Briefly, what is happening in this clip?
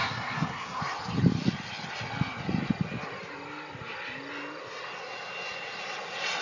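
Turbine engine of an RC model jet whining in flight.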